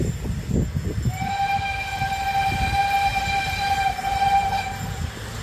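A narrow-gauge steam locomotive's whistle, one long steady blast of about four seconds starting about a second in. A low rumble runs underneath.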